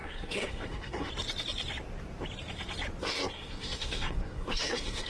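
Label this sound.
stork chick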